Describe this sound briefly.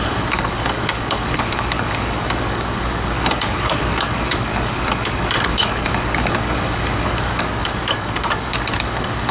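Small metal wrench working a brake-line fitting, giving irregular light metallic clicks and clinks as it is turned and repositioned, over a steady low hum.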